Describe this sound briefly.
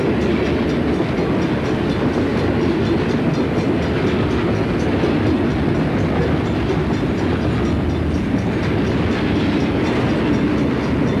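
Southern Pacific freight cars, boxcars and a lumber-loaded flatcar, rolling past.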